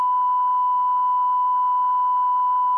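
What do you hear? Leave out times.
Steady 1 kHz line-up test tone played with colour bars at the head of a videotape.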